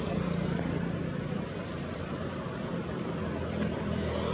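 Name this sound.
engine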